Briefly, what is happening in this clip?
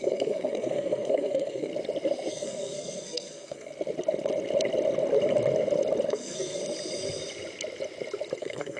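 Scuba diver breathing through a regulator underwater.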